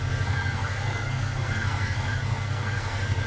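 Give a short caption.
A valve-seat cutting machine runs with a steady motor hum while its cutter cuts a hard exhaust valve seat, making an uneven chattering as it chops at the seat. The unevenness comes from the seat being out of true, so the cutter is cutting more on one side than the other.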